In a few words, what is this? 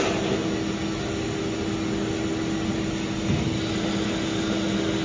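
injection molding machine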